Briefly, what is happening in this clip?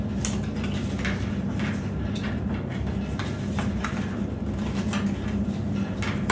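A paper flexagon net being creased back and forth along each fold line by hand on a tabletop: irregular crackles, clicks and taps of paper and fingers, over a steady low hum.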